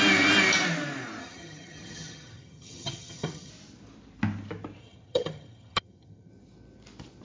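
Panasonic mixer grinder with a steel jar running at full speed while grinding roasted spices to powder. About half a second in it is switched off and the motor winds down, the pitch falling away. A few sharp clicks and knocks follow as the jar is handled and lifted off the base.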